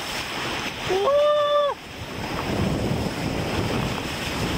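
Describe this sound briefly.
Breaking surf and whitewater rushing around a sea kayak, with wind buffeting the camera microphone.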